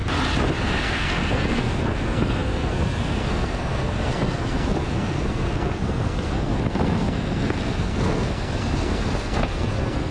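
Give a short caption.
Motorcycle riding at road speed: wind rushing over the microphone with the engine running underneath.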